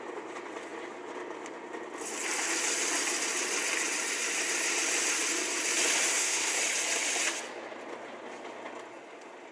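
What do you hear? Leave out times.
Sandpaper held against a foam sphere spinning on a wood lathe.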